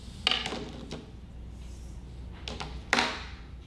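Rubber squeegee blade being handled and slid into a plastic holder strip of a vacuum floor tool: sliding and rubbing noise with two sharp plastic clacks, about half a second in and again just after three seconds.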